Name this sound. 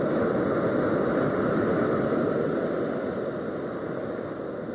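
ocean waves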